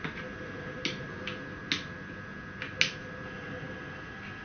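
Wooden backgammon checkers tapped and set down on a wooden board: a series of faint, light clicks, the sharpest about three seconds in.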